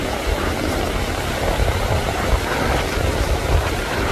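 Wind buffeting the microphone in a heavy, uneven low rumble over the steady wash of breaking surf.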